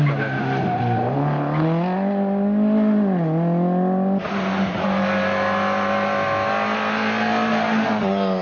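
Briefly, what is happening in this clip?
Rally cars racing past one after another on a tarmac stage. The engines rev high and drop at each gear change, and the sound switches abruptly from one car to the next several times. Among them is a Mitsubishi Lancer Evolution.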